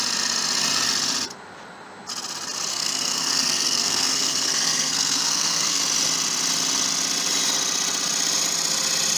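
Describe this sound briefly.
Bowl gouge taking a finishing cut on a spinning acacia bowl on a wood lathe: a steady hiss of wood being shaved, over the low hum of the lathe's motor.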